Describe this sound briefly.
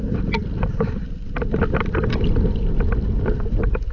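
Underwater rumble and water noise from a diver's camera.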